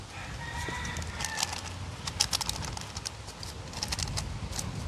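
Hands turning small seasoned sprat fish in a plastic bowl, making scattered sharp clicks and taps, with a bird calling in the background during the first second or so.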